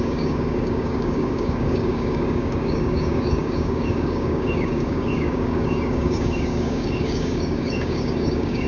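Steady engine hum, with small birds chirping over it again and again.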